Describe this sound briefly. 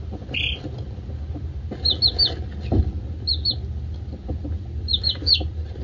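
Two-week-old chicks (Cream Crested Legbar, Buff Orpington, Black Sexlink and silkie) peeping in short high chirps, often two or three in quick succession, busiest in two spells with quieter gaps. A few soft knocks come in between.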